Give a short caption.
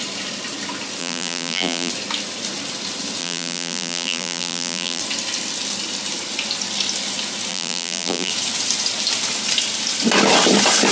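Curry ingredients sizzling in a stainless-steel frying pan over a gas burner.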